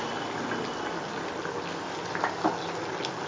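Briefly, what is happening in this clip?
Hot oil in a kadai sizzling faintly and steadily.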